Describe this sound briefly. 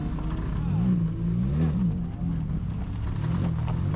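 Car engine running at low revs as the car rolls slowly on gravel.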